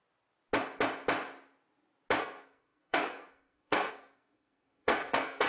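Knocks by hand on the lid of a wooden box: three quick knocks, three slower evenly spaced ones, then four quick ones near the end, each with a short ringing decay. This is a knock code read by a knock sensor inside the box, and this one is the correct code that releases the box's magnetic lock.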